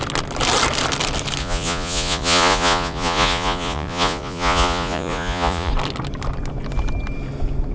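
A plastic zip-top bag crinkling and rustling in irregular bursts as hands open it and pull a sardine-wrapped lure out of the brine.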